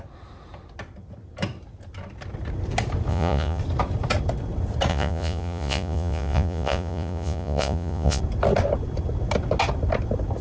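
Scattered light clicks and knocks of a pressed-steel Tonka toy dump truck being handled, its dump bed tipped up and down, over a low steady hum that comes in about two and a half seconds in.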